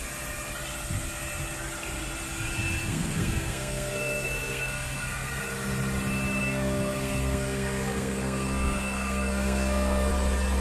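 Steady machine hum with several held pitched tones, growing louder and deeper as new low tones come in about five and a half seconds in and again near the end.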